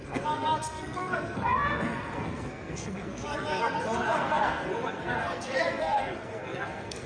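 Voices calling out in a large gym over a low background of chatter. They are loudest about a second in and again from about three to six seconds in.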